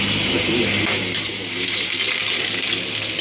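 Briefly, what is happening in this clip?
Chopped garlic frying in hot oil in a wok, sizzling steadily, while a metal spatula stirs it.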